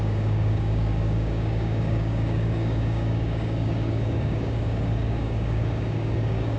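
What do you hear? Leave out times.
Cessna 172's piston engine and propeller droning steadily as heard inside the cabin on final approach to landing.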